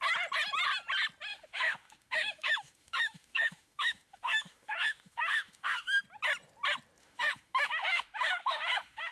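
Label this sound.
hunting dog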